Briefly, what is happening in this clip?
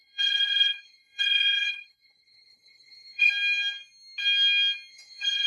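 System Sensor MASS24LO fire alarm sounder set to 800 Hz, sounding the temporal code-3 pattern.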